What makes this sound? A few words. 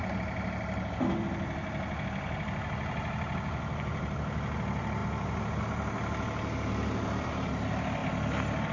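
tractor engine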